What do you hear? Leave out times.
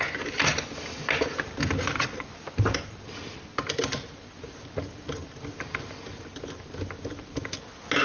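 Scattered small clicks, taps and rustles of hands working a plastic switch box and its wire: twisting stripped copper wire strands and fitting the wire into the switch's screw terminal.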